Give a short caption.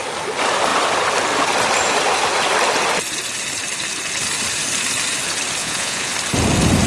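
Campfire burning: a steady rushing, hissing noise that jumps abruptly in level and tone several times.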